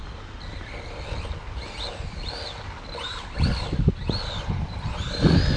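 A 2S 5400kv brushless electric motor in an RC truck whining as it drives, its pitch rising and falling again and again with throttle blips. From about three and a half seconds in, a low rumble of wind on the microphone grows and becomes the loudest sound.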